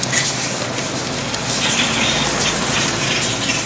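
A vehicle engine running steadily in the background, with a few light clicks.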